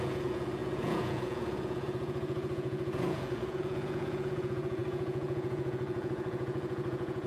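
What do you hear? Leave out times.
KTM Duke 200's single-cylinder four-stroke engine starting and running with its pitch rising and falling.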